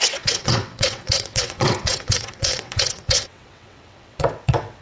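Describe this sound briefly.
Tumbling media rattling inside a metal oil bottle spun by a cordless drill, a steady rattle with a regular pulse.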